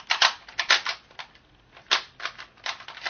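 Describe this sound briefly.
Rubik's cube being turned rapidly in one hand: fast, uneven clacking of the plastic layers, in runs with brief pauses.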